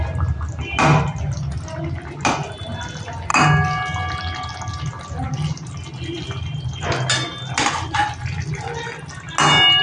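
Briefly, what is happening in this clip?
A metal spoon scraping and tapping inside a metal tea strainer and against the rim of a metal kadai, pressing mustard paste through the mesh, with many sharp clinks that ring briefly.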